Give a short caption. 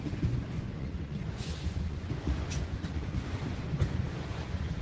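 Freight train of autorack cars rolling past.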